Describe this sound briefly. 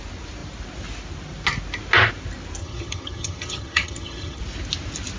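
Fingers working a wet spice paste with lemon juice around a stainless steel plate: faint squishing with scattered light clicks and scrapes against the metal.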